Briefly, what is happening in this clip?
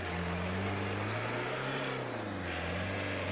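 Mini tractor's engine revving.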